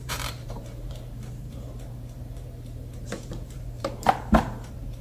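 Clicks from handling a Momento air fryer's plastic control knobs and basket handle: a short run of clicks just after the start, then a few sharper clicks about four seconds in, the last two the loudest.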